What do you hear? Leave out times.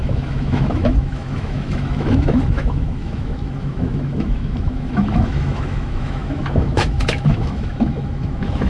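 Yamaha 225 outboard idling as a steady low hum, with a few small clicks of line and tackle being handled.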